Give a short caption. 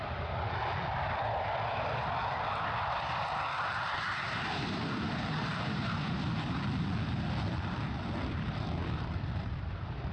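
Fighter jet taking off on afterburner.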